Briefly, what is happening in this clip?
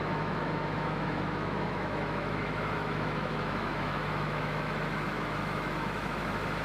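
Kubota MX 5400 tractor's four-cylinder diesel engine running steadily under work while grading.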